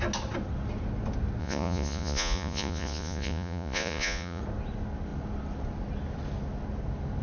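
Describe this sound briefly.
Plastic wiring-harness clips and connectors clicking a few times as they are pried out of a car's radiator support, over a steady low hum.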